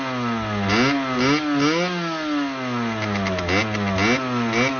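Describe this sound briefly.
Warm Sherco 50cc two-stroke motorcycle engine being revved while standing, its pitch rising and falling over and over.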